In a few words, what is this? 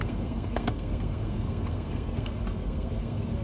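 car interior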